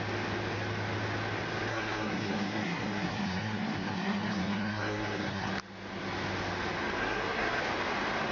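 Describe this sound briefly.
Manchester Metrolink tram running on the line, heard from inside the driver's cab.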